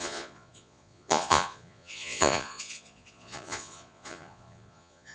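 Steel idli stand plates and a utensil clinking, scraping and knocking against a steel steamer pan as the steamed idli plates are worked loose and lifted out. Several light clinks, with three sharp clanks between about one and two and a half seconds in.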